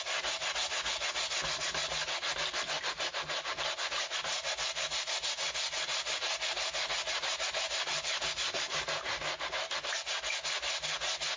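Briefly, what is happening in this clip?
Stiff-bristled brush scrubbing rusty steel scissors in soapy water, in rapid, even back-and-forth strokes.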